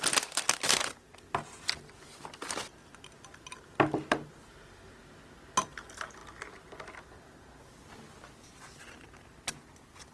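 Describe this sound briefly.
Small tableware handling sounds: sharp clicks and taps of a spoon and dishes.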